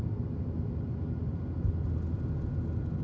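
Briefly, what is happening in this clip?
Boeing 737-800's CFM56-7B turbofan engines at takeoff thrust, heard from inside the cabin during the takeoff roll: a steady, loud rumble with a few held droning tones.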